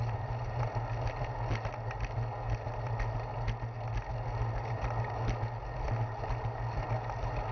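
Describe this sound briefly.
Steady rumble and rattle of a bicycle rolling along a concrete path, carried through a handlebar-mounted GoPro Hero 4, with frequent small knocks from bumps and joints in the path.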